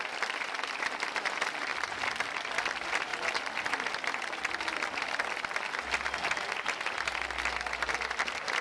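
Large audience applauding steadily, a dense and even clapping.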